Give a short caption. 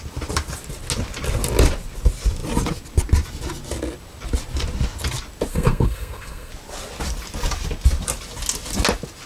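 Cardboard box being cut and opened with a knife: irregular scraping, tapping and sharper knocks of cardboard flaps being worked open.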